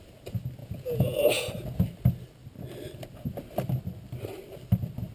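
Footfalls and knocks of a skin-on-frame canoe being carried overhead on a portage, heard from inside the upturned hull, with the carrier grunting from the effort about one and a half seconds in.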